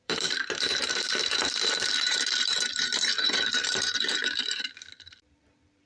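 Ice cubes rattling and clinking against the inside of a glass of iced coffee, a dense run of clinks with a faint ringing of the glass, lasting about four and a half seconds and fading out near the end.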